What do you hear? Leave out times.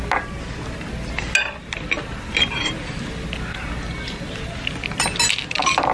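Scattered sharp clicks and clinks of a metal shell cracker and utensils against lobster shell and plates.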